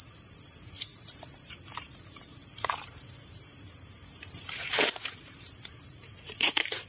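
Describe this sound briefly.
A steady, high-pitched insect chorus fills the forest air.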